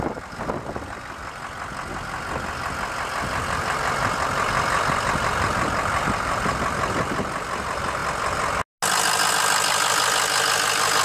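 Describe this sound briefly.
Ford 6.0L Power Stroke V8 turbo diesel idling steadily.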